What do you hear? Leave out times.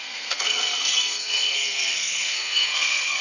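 Angle grinder with an abrasive disc grinding the steel of a leaf-spring blade: a loud, high grinding whine whose pitch wavers as the disc is pressed into the steel.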